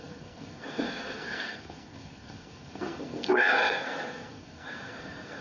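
A man breathing heavily through his mouth against a superhot chilli's burn: three audible breaths, the loudest a sharp one about three seconds in.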